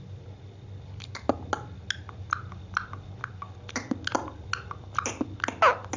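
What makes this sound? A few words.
parakeet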